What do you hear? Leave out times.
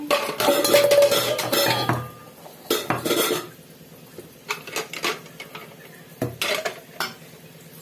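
Steel kitchen dishes, pots and utensils clattering and clinking as they are handled, in several bursts.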